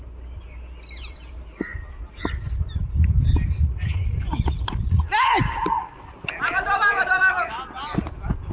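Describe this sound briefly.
Voices calling out across an open cricket field.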